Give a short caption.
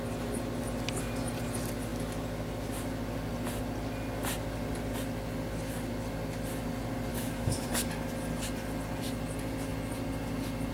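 A steady machine hum made of several low, fixed tones.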